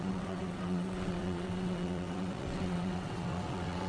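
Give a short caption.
Krone BiG X 630 self-propelled forage harvester running under load while chopping grass, a steady drone of engine and chopper with a dense rushing noise underneath.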